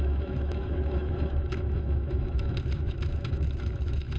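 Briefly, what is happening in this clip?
Steady wind and road noise from riding at speed in traffic, with a low rumble and an engine-like hum.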